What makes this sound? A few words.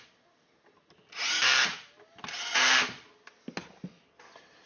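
cordless drill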